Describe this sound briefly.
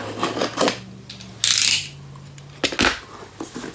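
A mailed package being opened by hand.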